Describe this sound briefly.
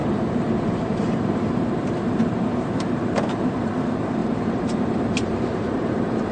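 A Volvo FH12 500 truck's 12-litre six-cylinder diesel running steadily while driving, heard from the cab.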